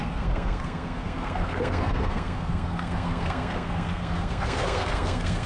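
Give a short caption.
Shallow creek water sloshing around wading legs, with scattered splashes as the wader steps over the rocky bed, under a low rumble of wind on the microphone.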